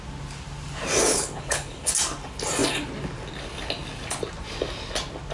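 A person eating with chopsticks from a hand-held bowl: a scatter of short clicks and brief mouth noises, over a faint steady hum.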